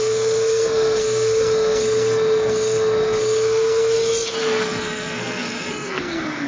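Bosch GAS 10 PS wet/dry shop vacuum motor running with a steady whine and air rush while its intake is blocked by hand. The semi-automatic filter-cleaning button is pressed to reverse the airflow and knock dust off the filter, making several brief pulses in the air sound. Near the end the motor is switched off and winds down in pitch.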